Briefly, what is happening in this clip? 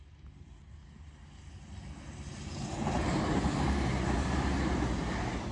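Class 170 Turbostar diesel multiple unit passing.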